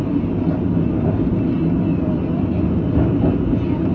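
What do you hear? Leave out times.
Metre-gauge electric train running along street track, heard from inside the driver's cab: a steady low rumble of wheels on rail with motor hum.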